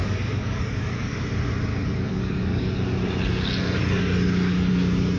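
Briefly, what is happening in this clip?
A steady motor drone.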